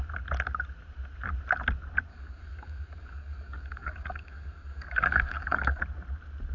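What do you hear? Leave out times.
Kayak paddling on choppy water: a double-bladed paddle dipping in and small waves slapping and splashing against the hull in irregular splashes, over a steady low rumble.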